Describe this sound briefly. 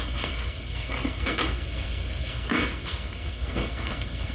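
A cardboard shipping box being cut open and handled. A few sharp knocks and scrapes of cardboard.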